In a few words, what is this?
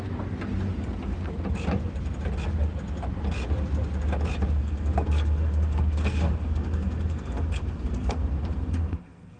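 telephone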